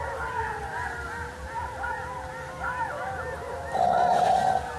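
A chorus of wild animals calling at night: many overlapping short cries that rise and fall in pitch, over a faint steady tone. A louder burst comes about four seconds in and lasts under a second.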